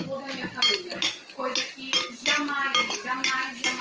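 A metal spoon clinking and scraping against a glass plate while scooping up rice and beans, in repeated sharp clinks about two a second.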